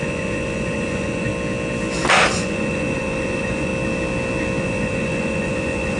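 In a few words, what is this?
electrical hum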